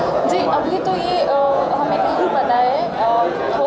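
Speech only: a woman talking over the chatter of other people in a crowded room.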